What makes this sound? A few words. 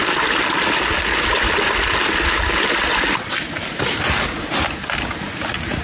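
stream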